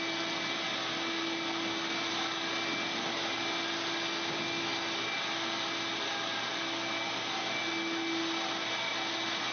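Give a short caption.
Vacuum cleaner running steadily with one unchanging motor whine, its hose and nozzle worked over the steel floor of a pickup truck bed.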